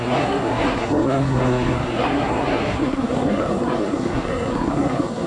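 Aerobatic propeller plane's piston engine droning overhead, its pitch stepping up about a second in and then slowly falling.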